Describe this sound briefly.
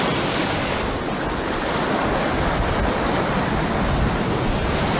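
Sea surf washing and breaking over rocks, a steady rushing wash that swells and eases, with some wind on the microphone.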